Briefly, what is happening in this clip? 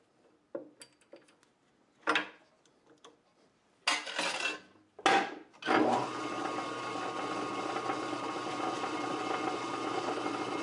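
A few clunks as the metal lathe's speed is changed by hand.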